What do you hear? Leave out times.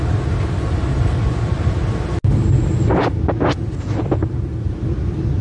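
Argo Cirebon express train heard from inside a passenger coach, running along the track with a steady low rumble.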